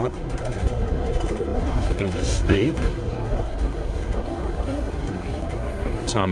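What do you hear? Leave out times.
Steady low rumble of a moving Amtrak passenger train heard from inside the coach, with other passengers' voices in the background.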